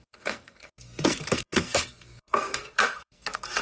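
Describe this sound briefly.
A mini fridge being stocked by hand: a steady run of taps, clacks and knocks as plastic yogurt cups and clear plastic organizer bins are set down and slid into place, some coming in quick clusters.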